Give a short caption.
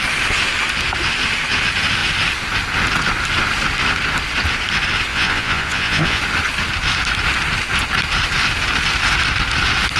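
Wind buffeting the microphone and water rushing and spraying along the hull of a trimaran sailing fast: a continuous rushing hiss over a heavy low rumble, with a few sharp ticks of spray hitting.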